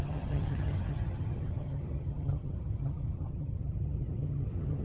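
Steady low rumble of moving road vehicles, heard from a car driving close alongside a bus: engine and tyre noise, growing a little louder toward the end.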